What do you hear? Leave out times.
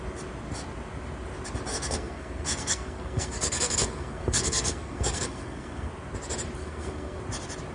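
Sharpie marker drawing on lined notebook paper.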